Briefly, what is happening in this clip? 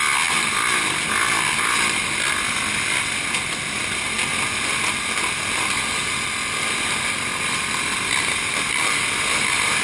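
Supermoto race motorcycles running hard in a pack, heard from on board.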